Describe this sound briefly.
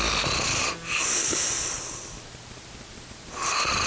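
A man snoring in his sleep with his mouth open.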